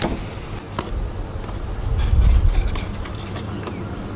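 Small plastic clicks and rubbing as a fuse tap with its wire is pushed into a slot of a truck's under-hood fuse box, with a low rumble that swells about two seconds in.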